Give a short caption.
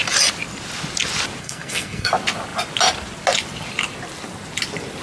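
Spoons clinking and scraping on steel plates during a meal: a stream of short, irregular clicks and scrapes.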